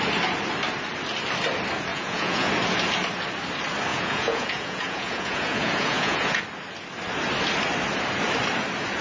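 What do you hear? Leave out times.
Heavy hail pelting the ground in a dense, continuous hiss.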